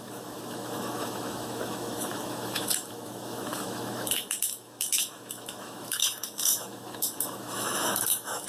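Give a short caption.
King crab leg shells being cracked and picked apart by hand.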